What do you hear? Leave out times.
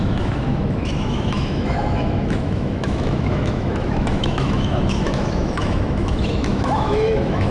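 Badminton rally: rackets hitting the shuttlecock in sharp irregular cracks, with players' footsteps and shoes on the wooden court floor and players' voices now and then, in a large sports hall.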